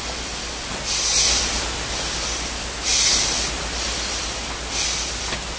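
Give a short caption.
A man breathing hard during floor exercises.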